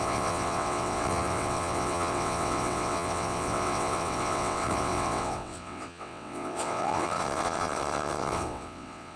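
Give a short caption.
Domestic electric sewing machine stitching a seam through pieced quilt-block fabric.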